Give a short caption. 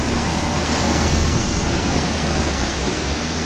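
Jeep Wrangler JK driving through muddy trail water, picked up at the hood: a steady rush of water splashing and wind on the microphone over the engine's low rumble.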